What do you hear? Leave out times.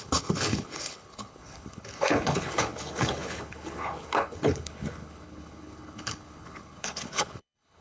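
Packing tape being ripped off a cardboard shipping box and the cardboard flaps pulled open, in irregular bursts of tearing and scraping.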